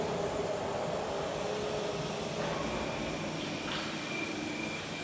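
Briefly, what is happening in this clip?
Straight knife grinder running, its motor-driven grinding wheel grinding along a long veneer-peeling knife blade as a steady mechanical whir.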